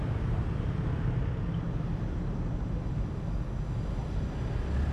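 Street traffic of motorbikes and cars passing, a steady rumble that grows louder near the end as a vehicle comes close.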